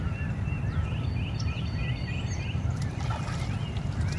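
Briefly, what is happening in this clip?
Mixed chorus of birds at a wading-bird rookery, many short calls overlapping.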